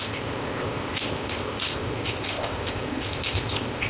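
Mustard and cumin seeds frying in hot oil in a kadai, crackling and popping in scattered sharp pops, two or three a second.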